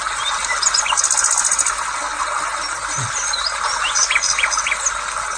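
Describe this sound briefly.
Dough pieces frying in oil in a pan, a steady sizzle throughout. Over it, birds chirp and trill again and again.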